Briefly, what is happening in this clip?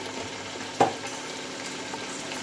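Green peas and freshly added sliced onions sizzling steadily in hot oil in a metal kadai.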